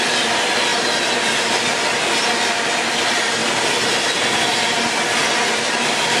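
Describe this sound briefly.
Steel wheels of a freight train's tank cars rolling past close by: a steady rumble and clatter on the rails, with a thin wheel squeal over it.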